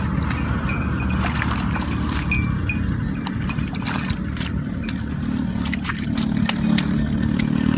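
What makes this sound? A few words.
engine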